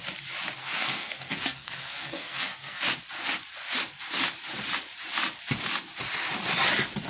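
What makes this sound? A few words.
plastic wrapping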